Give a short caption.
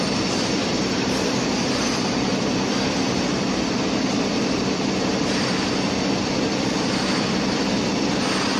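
Steady drone of running workshop machinery, unchanging throughout, with a few faint clicks of wire ends being twisted together by hand.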